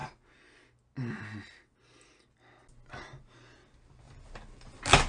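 A person's short gasps and breaths, one with a brief falling voiced sound about a second in, then a sudden loud noisy burst near the end.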